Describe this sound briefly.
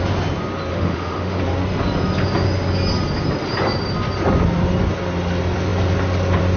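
Diesel excavator running steadily while demolishing a brick building, with high metallic squeals coming and going and scattered sharp knocks and cracks from breaking debris.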